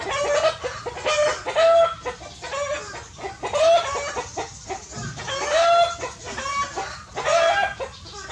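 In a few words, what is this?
animal calls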